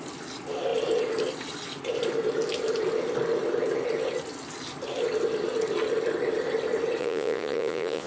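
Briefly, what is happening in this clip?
Water tap running into a sink while someone washes their face, splashing water from cupped hands.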